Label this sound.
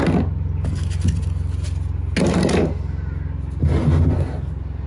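electric hum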